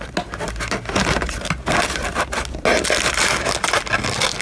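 Wrapped trading-card packs crinkling and rustling as they are pushed down into a cardboard hobby box, with a few sharp clicks and taps, then denser crinkling from about three seconds in.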